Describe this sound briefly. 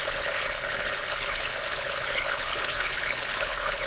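Water running steadily from a bamboo spout and splashing into a plastic tub.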